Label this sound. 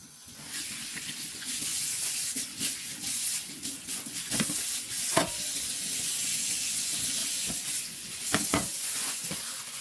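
water tap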